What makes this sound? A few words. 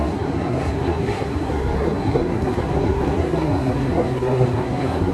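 train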